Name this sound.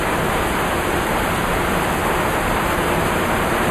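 rain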